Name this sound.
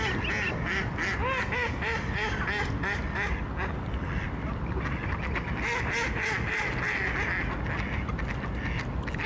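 waterfowl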